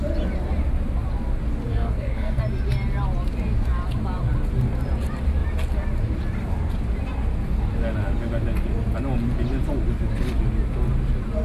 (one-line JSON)
{"title": "100台灣台北市中正區東門里 - Hot noon", "date": "2013-08-18 16:43:00", "description": "Visitors taking a break chat, Sony PCM D50 + Soundman OKM II", "latitude": "25.04", "longitude": "121.52", "altitude": "5", "timezone": "Asia/Taipei"}